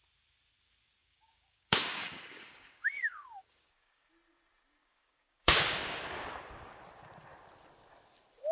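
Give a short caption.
Piromax Crash firecracker bangs, each with 1.2 g of explosive.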